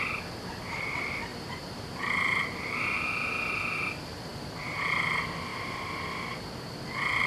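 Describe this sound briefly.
Frogs croaking in a chorus.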